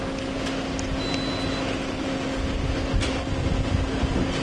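Daewoo Puma 300LC CNC turning center powered up, giving a steady two-tone machine hum. A few light clicks and a knock about three seconds in.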